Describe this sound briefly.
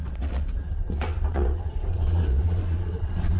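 Clicks and knocks of a sleeping-car shower-room door and its lever latch being handled, over the low rumble of the moving train car.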